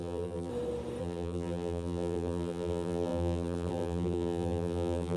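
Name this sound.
race car engine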